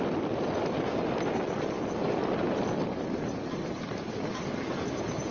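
A vehicle driving slowly over a rough, rocky dirt track: steady engine and tyre noise on the loose stones, with a few faint knocks.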